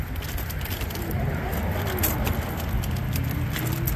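Street ambience: a steady low hum of vehicle traffic with scattered light clicks.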